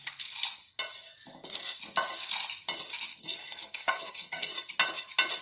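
Dry-roasted whole spices (coriander seeds, cumin, fennel, dried red chillies, cinnamon) rattling as they are tipped and scraped out of a pan into a stainless-steel mixer-grinder jar: a quick, uneven run of small clicks and metallic clinks.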